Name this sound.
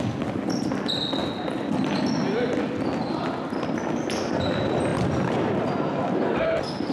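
futsal game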